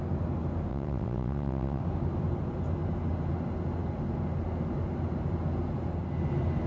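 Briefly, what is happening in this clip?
Steady in-flight cabin noise of a Boeing 737 heard from a window seat: a continuous low rumble of engines and rushing air, with a faint thin high whine that comes and goes.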